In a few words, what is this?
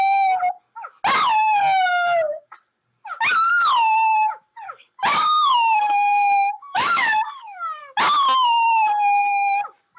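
dog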